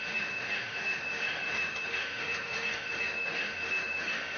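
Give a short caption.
Three-rail O-gauge model freight train rolling along the track.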